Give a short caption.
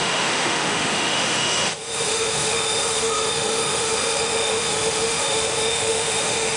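F-35B's F135 jet engine running, a steady roar laced with several high whining tones.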